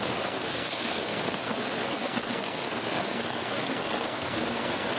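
Heavy rain coming down hard: a loud, steady hiss of a downpour, heard from under a tent canopy.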